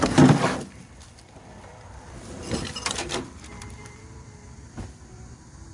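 Close rustling and bumping handling noise in two bursts, the louder one just after the start and another about three seconds in, with a single sharp knock near five seconds.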